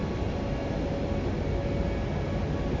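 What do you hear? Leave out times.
Steady background noise, a deep even rumble with a faint steady hum running through it.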